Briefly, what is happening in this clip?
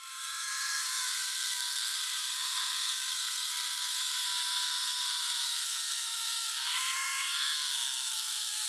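Electric angle grinder with a sanding disc running against a rusty steel sword blade, sanding off the rust: a steady high whine with a hiss. The pitch sags briefly a few times as the disc bites.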